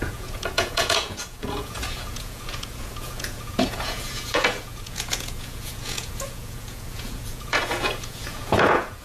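Scattered clicks and knocks of hand work at a bench: a knife cutting the leather lace of a bow's grip wrap near the start, then the wooden bow and knife knocking against a plastic cutting board as the bow is handled, the loudest knock near the end.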